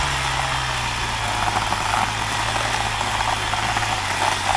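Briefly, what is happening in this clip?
Small two-stroke engine of a power cutting tool running at a steady speed at a dead tree.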